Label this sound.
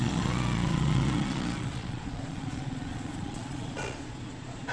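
engine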